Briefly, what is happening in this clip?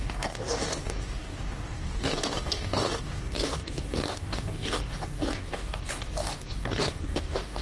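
Close-miked chewing and biting of chewy Indonesian meatballs (pentol and bakso) in chili broth.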